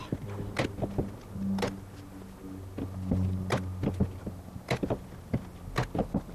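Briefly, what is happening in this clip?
Handheld staple gun firing staples through canvas into a wooden stretcher bar.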